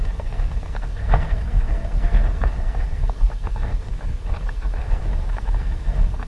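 Wind buffeting the microphone as a low rumble, with scattered small clicks and rustles of handling noise throughout.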